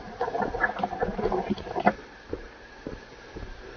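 Footsteps and the rustle of grass and undergrowth as a person walks along an overgrown forest trail: a quick run of light, irregular rustles and crunches for about two seconds, then fainter scattered steps.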